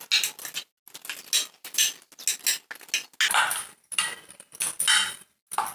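Hand mixing a soft vegetable mash in a steel bowl: glass and metal bangles clink against each other and the bowl rim while the fingers squish and scrape the food against the metal, in irregular strokes a couple of times a second.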